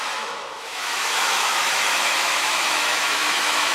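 Hand-held hair dryer with a diffuser attachment blowing steadily, with a faint steady hum under the rush of air. Its sound dips briefly just under a second in, then comes back a little louder.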